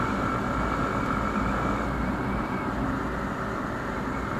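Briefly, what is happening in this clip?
Motorcycle engine running at a steady cruise.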